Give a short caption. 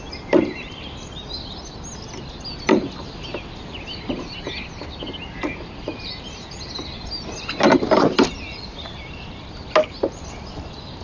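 Birds chirping steadily outdoors.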